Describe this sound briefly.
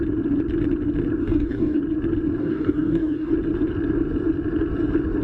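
Riding noise from a bicycle-mounted RideYe camera: a loud, steady hum and rumble from road vibration passing into the camera as the bike rolls over asphalt, with scattered sharp clicks and rattles from bumps jolting the mount.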